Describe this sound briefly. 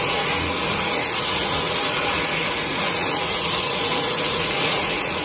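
Electric sheep shears running steadily, a continuous motor hum as the cutter works through a sheep's thick fleece.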